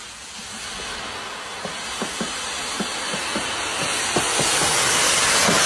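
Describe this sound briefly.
Thick dry fallen leaves rustling and crackling as a mountain bike ploughs through them.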